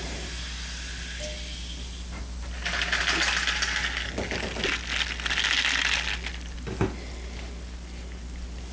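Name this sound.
fizzing drink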